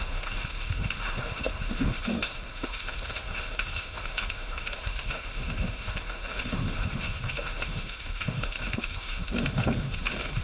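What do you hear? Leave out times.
Underwater sound picked up by a camera below the surface: a steady low rumble of moving water with scattered clicks and crackles.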